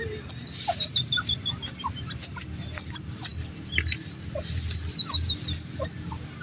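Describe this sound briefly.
Grey francolin's soft, faint clucks and short chirps scattered throughout.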